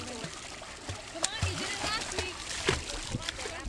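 A child swimming in a pool, splashing with arm strokes and leg kicks, with a few sharper slaps of hands on the water; voices talk in the background.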